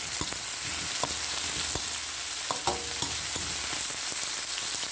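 Vegetables sizzling in hot oil in a kawali (wok), with a spatula stirring and scraping through them and a few sharp taps against the pan.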